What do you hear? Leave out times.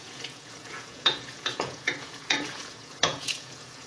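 Spoons stirring and scraping in a stainless steel saucepan of chicken filling, with scattered knocks against the pan.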